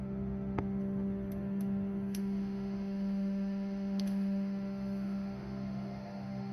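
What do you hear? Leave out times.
A steady low mechanical hum, like a motor running.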